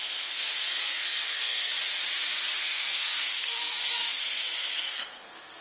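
Steady hiss of a long direct-lung draw on a rebuildable dripping atomizer (Grand Vapor Trident) with the coil firing, cutting off about five seconds in. A small click about three and a half seconds in.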